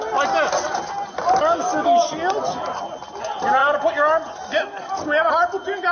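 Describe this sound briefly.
Several men shouting over one another in a packed crush, picked up by a police body camera's microphone, with scattered knocks and clatter. The voices are police officers calling out instructions to lock arms and hold their shields together.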